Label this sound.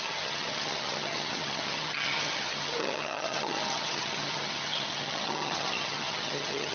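tennis ball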